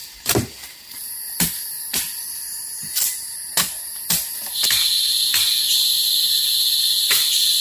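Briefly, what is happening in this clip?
Knife blade striking and cutting into a wooden pole.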